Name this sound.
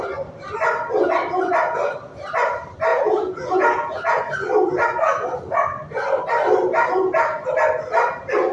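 dogs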